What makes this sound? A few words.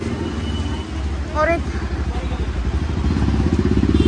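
motorcycle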